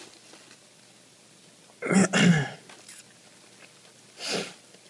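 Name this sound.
sneeze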